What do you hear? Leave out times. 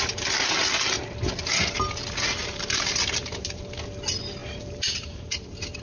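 A dry instant ramen noodle block being snapped inside its crinkly plastic packet.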